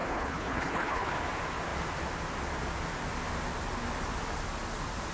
Outside reception at Purcell School
Hertfordshire, UK, 16 August